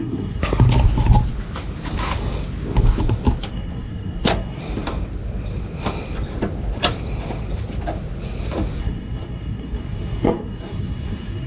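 Rubber hood-seal pieces being handled and pressed onto a truck's fender lip: faint rustling and scraping with a few sharp clicks, the loudest about four seconds in.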